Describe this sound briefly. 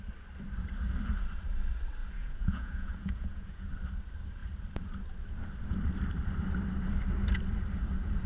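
Wind buffeting the microphone over choppy sea water lapping against the hull of an Ambush kayak, a steady rough rumble that rises and falls in gusts.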